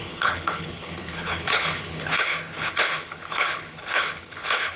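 Kitchen knife slicing through a bitter melon onto a cutting board: about nine sharp knocks at a steady pace, a little under two a second.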